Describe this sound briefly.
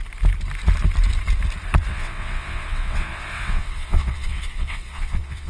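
Downhill mountain bike running fast over a rough forest dirt trail, heard from a helmet-mounted camera: wind rumbling on the microphone, a steady rolling hiss, and frequent sharp knocks and rattles as the bike hits bumps.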